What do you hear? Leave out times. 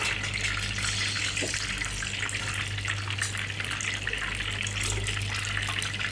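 Water running steadily, as from a kitchen tap into a sink, with a constant low hum beneath it.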